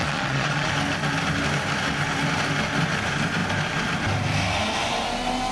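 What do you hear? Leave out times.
Bajaj mixer grinder's electric motor switched on and grinding rice into a wet paste in its steel jar, a loud steady whirr that starts abruptly.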